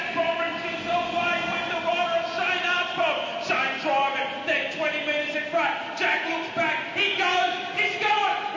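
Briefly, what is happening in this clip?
A man's race-commentary voice talking continuously, his words not made out.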